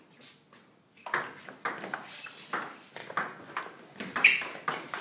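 Table tennis rally: the ball clicks sharply off the rubber-faced bats and bounces on the table in a quick, even back-and-forth, about two hits a second, starting about a second in after a quiet serve.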